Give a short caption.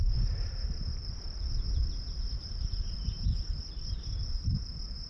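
Crickets trilling in a steady, high, fast-pulsing chorus over a low, gusty wind rumble.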